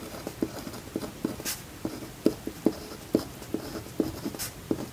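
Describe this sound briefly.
Uni-ball Vision Fine rollerball pen writing on paper: faint, irregular taps and scratches of the pen strokes as a word is written.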